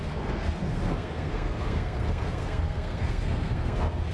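Steady low rumble of a passenger train in motion, heard from inside the carriage.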